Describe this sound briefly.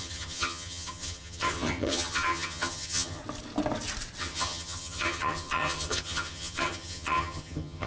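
Toilet brush scrubbing the inside of a ceramic toilet bowl: irregular scraping and swishing strokes through the water in the bowl.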